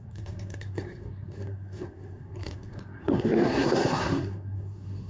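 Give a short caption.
Spoon scraping Nutella off into a bowl of crumbled sponge cake.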